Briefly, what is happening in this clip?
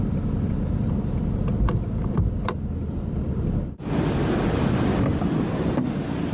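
The 6.0-litre V12 of an Aston Martin Vanquish idling steadily.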